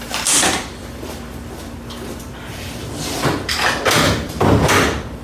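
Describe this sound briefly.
Drawers sliding open and shut and things being rummaged through.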